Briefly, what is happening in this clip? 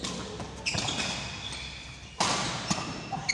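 Badminton rackets striking a shuttlecock in a fast rally.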